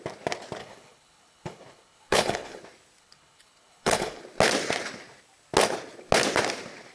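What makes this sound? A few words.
pistol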